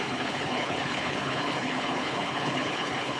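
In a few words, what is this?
metal lathe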